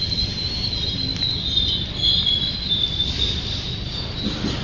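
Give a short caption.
Outdoor night ambience: a steady high-pitched insect chirring over a low rumble.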